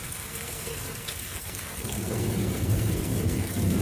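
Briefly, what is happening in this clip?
Steady hiss of rain.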